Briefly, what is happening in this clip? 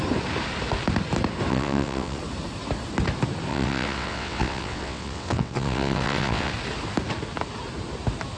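Aerial firework shells bursting.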